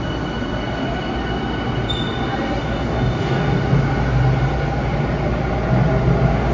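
Electric commuter train running into an underground station platform, its rumble growing louder about halfway through, with faint steady high whine tones over it.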